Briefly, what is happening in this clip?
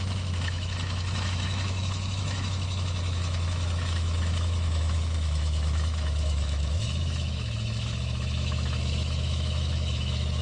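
M114 armoured carrier's Chevrolet V8 engine running loud and steady, its note stepping up and down a few times.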